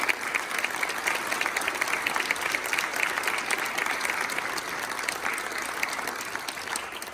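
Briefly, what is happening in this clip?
Audience applauding: a few scattered claps.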